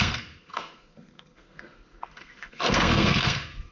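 Two pull-start attempts on the small engine of a Koshin EP-10P engine-powered sprayer, each a loud burst of about a second that dies away, the second about three seconds in; the engine does not keep running, the hard restart the owner is struggling with.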